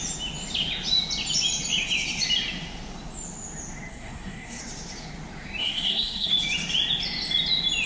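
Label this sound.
bird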